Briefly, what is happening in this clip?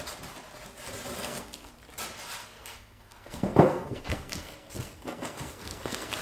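Packing peanuts rustling and shifting as hands dig through a cardboard box full of them.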